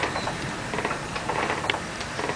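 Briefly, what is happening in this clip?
Motorized baby cradle swing ticking repeatedly as its seat swings back and forth.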